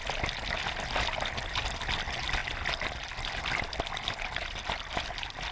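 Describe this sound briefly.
Danube floodwater rushing and splashing right at the microphone.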